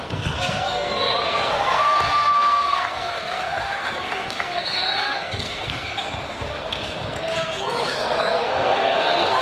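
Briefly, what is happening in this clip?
Basketball game sound on a hardwood gym court: a ball being dribbled, sneakers squeaking, and players and spectators calling out.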